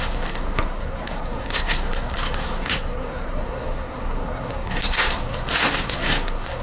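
Foil trading-card pack wrappers being torn open and crinkled by hand, in a series of short rips and rustles with a sharp crackle about two and a half seconds in.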